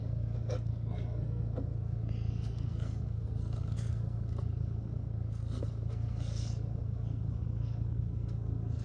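Vehicle engine idling steadily, with a few faint clicks and scrapes.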